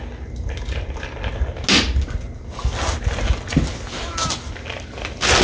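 Handling and fitting together the parts of a wagon stroller: a sharp snap about one and a half seconds in, then scattered light knocks and rustling.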